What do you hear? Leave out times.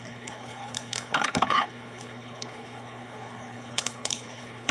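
Close handling noises of paper and tape crafting.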